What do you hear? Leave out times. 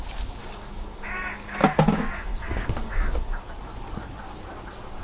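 Farmyard fowl calling.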